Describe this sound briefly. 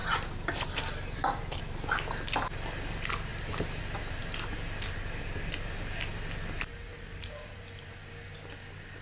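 Close-up eating sounds of instant noodles: short wet clicks and slurps, with the fork tapping the plate.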